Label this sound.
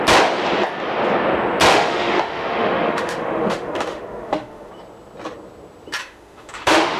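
rifle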